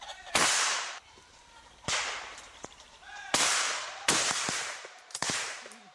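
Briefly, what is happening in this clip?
Shotguns firing at driven pheasants.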